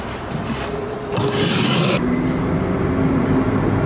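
A single sharp click about a third of the way in, followed by a short scraping hiss that stops abruptly, from the aluminium roller blind tube being handled on a table; after that only a faint steady hum.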